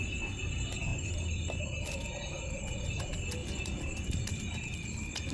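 Insects chirring steadily in high tones, with a few irregular dull knocks from a wooden pestle pounding garlic and red chillies in a wooden mortar.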